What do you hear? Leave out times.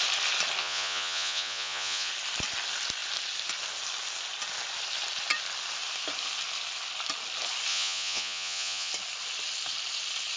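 Pork pieces frying with a steady sizzle in a metal wok over a wood fire.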